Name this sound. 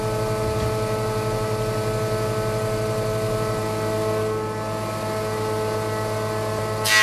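planer thicknesser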